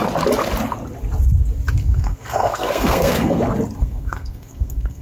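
Canoe paddle strokes in lake water: two swishing, sloshing strokes about two and a half seconds apart, with faint drips and ticks between them.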